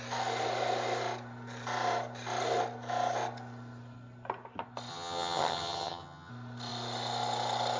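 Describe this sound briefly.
Wood lathe running with a steady motor hum while a turning tool cuts a spinning wooden knob blank, giving a rough scraping hiss.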